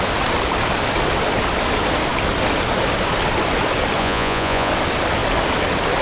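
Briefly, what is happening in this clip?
A steady, even rushing noise that does not change, with no separate events or tones in it.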